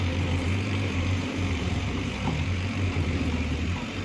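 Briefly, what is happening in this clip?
Diesel engines running: a Sonalika DI 745 tractor pulling a fully loaded trolley away through soft mud, and a Kato excavator running close by. The low steady hum holds level as the tractor drives off.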